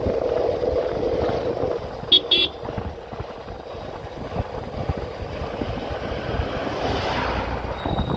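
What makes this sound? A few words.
traffic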